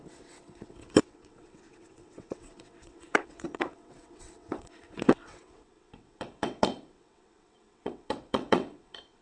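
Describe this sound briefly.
Steel parts of a three-jaw lathe chuck clinking and knocking against each other and the wooden workbench as the chuck is taken apart.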